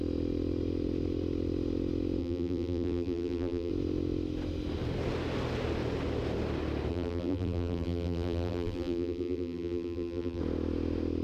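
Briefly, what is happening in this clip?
Motorcycle engine running steadily at road speed on a dirt road, with tyre noise from the loose surface.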